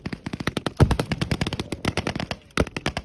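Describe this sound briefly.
A tracked vehicle's engine and tracks run steadily.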